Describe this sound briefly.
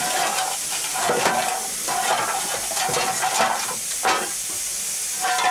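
Steady steam hiss on a steam locomotive's footplate.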